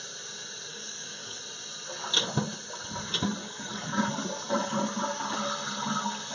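Toilet flushing through a newly fitted HydroRight dual flush converter handle: two sharp clicks about a second apart as the handle is worked, about two seconds in, then water rushing and gurgling down through the bowl.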